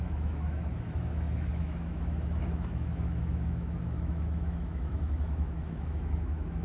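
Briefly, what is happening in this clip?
Steady low machinery hum holding one constant pitch, with a faint general outdoor hiss over it.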